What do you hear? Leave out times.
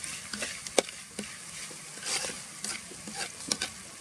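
Chopped chilies and garlic sizzling in oil in a metal wok while a metal spoon scrapes and stirs. After a few abrupt cuts, a wok full of snails in their shells is stirred with the spoon: a loud, dense clatter of shells against the pan.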